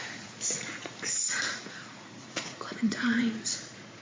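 A woman whispering a few words, with soft hissing sounds and a short low murmur about three seconds in.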